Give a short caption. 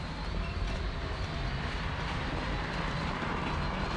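Mobility scooter driving steadily over fresh snow: continuous motor and tyre noise with a low rumble.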